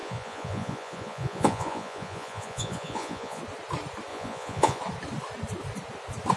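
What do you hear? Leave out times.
Tennis ball struck by rackets and bouncing on a hard court during a rally.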